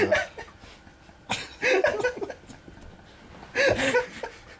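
Men laughing helplessly, partly stifled, in three bursts about a second and a half to two seconds apart, with quiet breathing between.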